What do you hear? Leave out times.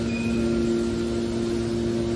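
Hydraulic scrap metal baler running.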